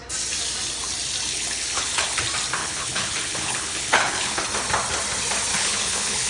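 Kitchen faucet turned on about a third of a second in, water running steadily into a stainless steel sink, with a few light knocks.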